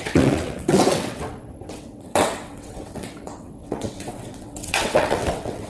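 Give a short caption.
A plastic zip-top sandwich bag being handled and pressed shut, with scattered clicks and knocks of kitchen handling.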